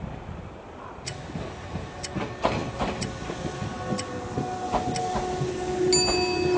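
A Nishitetsu electric commuter train pulls into the platform, growing louder as it nears. High, steady squealing tones set in near the end as it brakes. A clock-like tick sounds about once a second over it.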